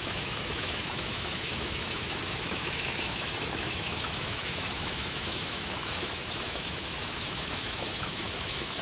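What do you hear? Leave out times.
Steady hiss of falling rain.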